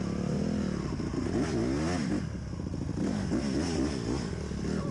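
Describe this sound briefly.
Dirt bike engine heard from the rider's seat, revving up and down again and again as it accelerates and changes gear.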